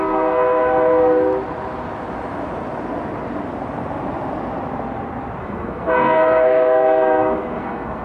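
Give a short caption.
Multi-note air horn of a BNSF diesel freight locomotive sounding four separate blasts, the first fainter than the rest, over the steady rumble of the approaching train.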